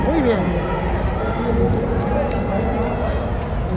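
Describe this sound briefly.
Spectators' voices in an indoor athletics hall, many people talking and calling out at once.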